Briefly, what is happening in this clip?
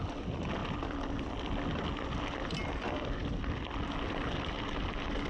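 Specialized Rockhopper hardtail mountain bike ridden over a dirt trail: a steady rush of tyre noise on dirt and gravel with scattered clicks and rattles from the bike, and a faint steady hum underneath.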